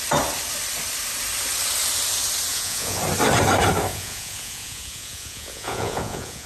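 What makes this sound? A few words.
frying food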